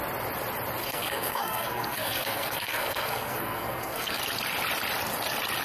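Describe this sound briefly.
Water poured from a bucket onto smouldering burnt paper and cardboard, a low steady splashing with a few faint ticks.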